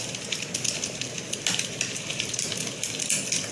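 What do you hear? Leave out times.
Wood fire crackling, irregular sharp pops over a steady hiss.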